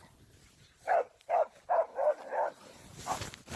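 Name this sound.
dog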